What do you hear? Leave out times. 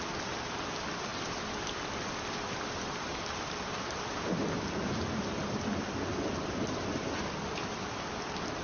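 Steady rain.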